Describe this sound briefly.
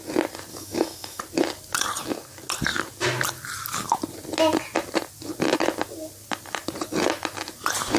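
Red slate blocks being bitten and chewed right at an earphone microphone held to the lips.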